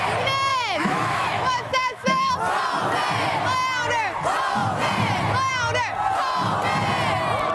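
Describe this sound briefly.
A crowd of high school students in a gym screaming and cheering, with repeated whooping yells rising and falling.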